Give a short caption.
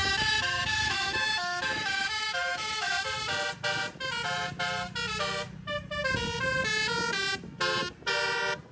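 Bus telolet horn: a multi-tone air horn playing a quick tune of changing notes with short breaks, over a steady engine hum.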